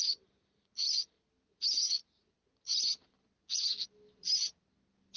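Orphaned nestling songbirds begging for food with harsh, hissy calls, about seven short calls repeated roughly once a second, the noise of hungry chicks at feeding time.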